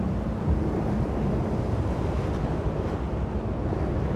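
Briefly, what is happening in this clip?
Steady rush of wind and sea water heard from a moving ship, with wind buffeting the microphone and a faint low steady hum underneath.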